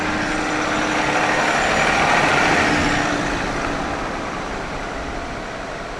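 An Ineos Grenadier with a six-cylinder diesel driving past and away: engine and tyre noise swell to a peak a couple of seconds in, then fade slowly as it pulls away.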